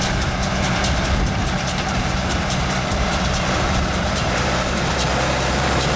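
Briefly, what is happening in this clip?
John Deere 6300 tractor's four-cylinder diesel running steadily under load while pulling a John Deere 328 small square baler, with the baler's pickup and plunger adding a busy mechanical clatter.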